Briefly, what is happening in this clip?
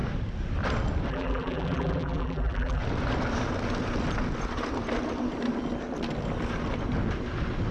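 Wind buffeting the camera microphone over the rattle of a mountain bike and its tyres rolling fast over a rough dirt and rock trail, with frequent sharp knocks as it hits bumps.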